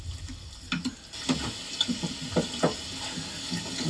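Hands rubbing and pressing wet masala marinade into whole goat carcasses: faint, irregular wet squishes and small clicks.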